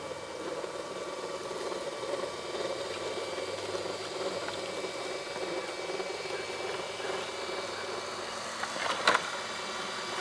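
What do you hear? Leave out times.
1:10-scale RC crawler, an RC4WD Trail Finder 2 chassis under a Killerbody LC70 Land Cruiser body, crawling over loose dirt and rocks. The electric motor and gearbox whine rises and falls with the throttle while the tyres crunch on gravel.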